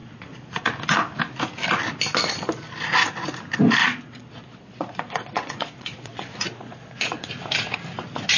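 Irregular clicks, taps and knocks of hands handling the parts and wiring inside a high-pressure washer's plastic housing, with a louder knock about three and a half seconds in.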